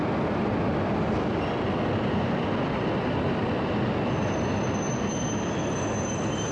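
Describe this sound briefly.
E5/E6 coupled Shinkansen (Hayabusa + Komachi) moving along the platform with a steady rumble.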